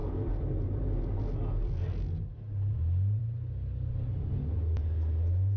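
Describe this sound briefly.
Mazda MX-5 NB four-cylinder engine heard from inside the cabin, its note rising and falling as the throttle is worked.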